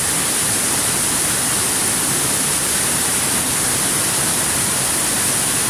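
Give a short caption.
Small waterfall cascading over rocks into a pool: a steady, unchanging rush of falling water with a strong hiss.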